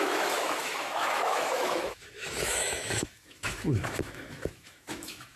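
Footsteps splashing and sloshing through shallow water on a cave floor for about two seconds, then quieter, with scattered short knocks and a few brief voice-like sounds.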